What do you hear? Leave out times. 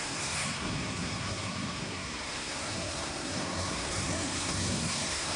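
CNC fiber laser tube cutter cutting 1 mm stainless steel pipe.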